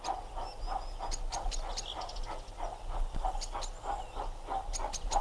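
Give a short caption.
Exhaust beats of an ex-LNER B1 class 4-6-0 steam locomotive, No. 61341, working a train slowly but steadily: a fast, even chuffing.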